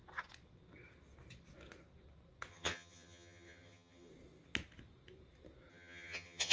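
Sharp plastic clicks and light handling rustle as a Motorola Razr flip phone's battery cover is taken off and its BR50 battery pried loose. There are about eight separate clicks, the loudest pair close together near the end.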